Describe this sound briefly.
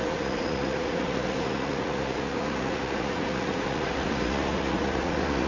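Steady turbine drone of a Boeing 757 jet airliner running during pushback, with a steady hum.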